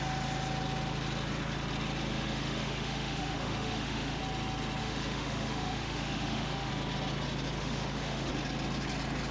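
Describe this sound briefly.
Vanguard 18 hp V-twin engine of a Lucas Mill 618 swing-blade sawmill running steadily, its circular blade ripping a board from a lodgepole pine log.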